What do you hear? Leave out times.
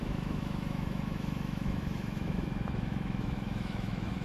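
Steady low rumble of a moving road vehicle with wind buffeting the microphone, as heard by a rider in the open air.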